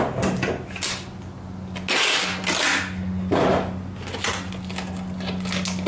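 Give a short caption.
Clear packing tape being pulled off the roll and torn in repeated short rips as it is wrapped around PVC slugs and elbow fittings, with small clicks and taps of the plastic parts being handled between rips.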